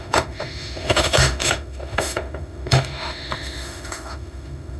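Creative Memories Border Maker System with the Zebra Stripe cartridge punching a brown paper strip. Each press of the cartridge as it moves down the track gives a sharp click, about half a dozen in the first three seconds, the loudest about one and a half seconds in.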